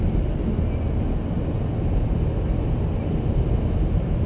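Steady low road rumble inside the cabin of a 2011 Chrysler 200 sedan cruising at about 60 mph.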